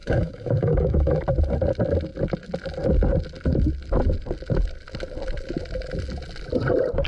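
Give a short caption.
Water sloshing and gurgling against an underwater camera, heard muffled as it moves, in uneven surges with scattered sharp knocks.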